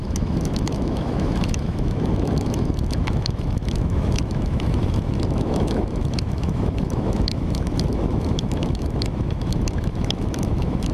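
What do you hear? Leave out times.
Steady rush of wind on the microphone of a bike-mounted camera riding at road speed in the rain, with many short, sharp ticks of raindrops striking the camera.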